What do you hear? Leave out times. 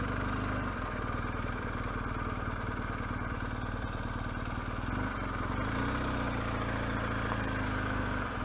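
Motorcycle engine running steadily at low speed as the bike rolls slowly over cobblestones, heard from the rider's position.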